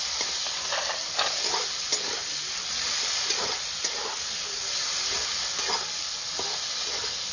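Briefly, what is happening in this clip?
Onion and whole spices frying in hot oil in a pan, sizzling steadily while being stirred, with short scrapes against the pan.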